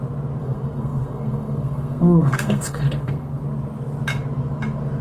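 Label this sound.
voice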